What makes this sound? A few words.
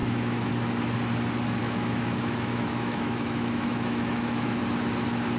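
corn mill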